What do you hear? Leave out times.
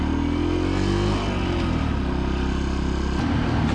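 Rieju MRT off-road motorcycle engine running at low revs.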